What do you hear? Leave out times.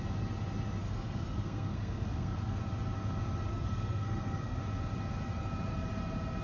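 Helicopter in flight heard from inside the cabin: a steady low rotor and engine drone with a few constant whining tones over it.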